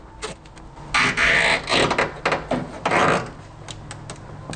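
Nylon zip tie ratcheting as it is pulled tight through its head, in several short, rasping pulls.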